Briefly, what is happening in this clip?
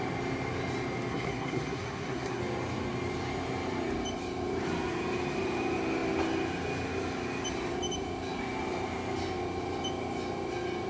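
Haas SL-40T CNC turn-mill lathe running under power, a steady machine hum as its turret traverses along the bed toward the chuck.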